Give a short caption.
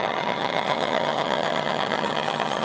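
Bachmann OO gauge Class 57 model locomotive's ESU LokSound decoder playing a diesel engine sound through its EM1 speaker as the model pulls a train of wagons.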